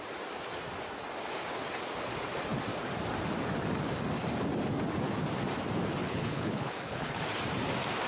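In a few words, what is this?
wind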